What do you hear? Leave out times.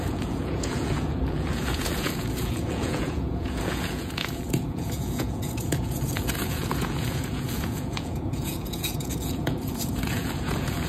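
Hands crushing and crumbling dusty gym chalk reforms into loose powder: a steady crackly crunching with scattered sharper snaps.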